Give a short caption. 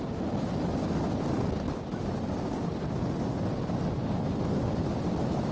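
Steady noise aboard a moving ferry: the drone of its engine mixed with wind on the microphone and the wash of water past the hull, with no change in pace.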